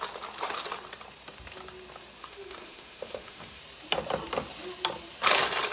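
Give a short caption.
Eggs sizzling as they fry in a pan on the stove.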